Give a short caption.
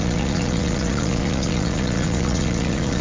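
Aquarium air pump humming steadily, with water bubbling and trickling from the sponge filter.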